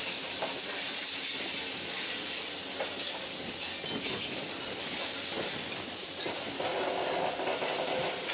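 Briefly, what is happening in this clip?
Diesel demolition excavator (CAT 320D-based Hybrid Cosmo 2000) working a crusher attachment through concrete rubble and rebar: steady engine and hydraulic hiss with scattered clanks and knocks of steel and broken concrete.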